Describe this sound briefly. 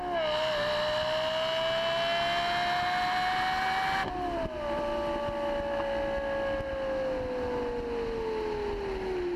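Lexus LFA's naturally aspirated V10 heard at the exhaust while driving.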